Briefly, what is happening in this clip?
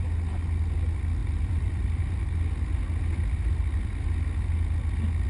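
Low, steady rumble of a double-decker tour bus on the move, heard from its upper deck, mixed with wind buffeting the microphone.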